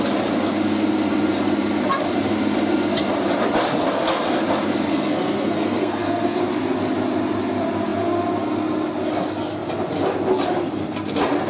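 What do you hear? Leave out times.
Soilmec rotary drilling rig running while it drills: diesel engine and hydraulics working under load.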